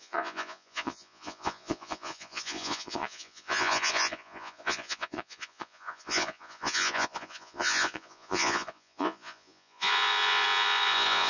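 Scattered clicks, knocks and short scrapes of parts being handled and fitted together. About nine and a half seconds in, a wood lathe cuts in with a loud steady noise: a hand-held turning chisel cutting a spinning blank of resin and wood.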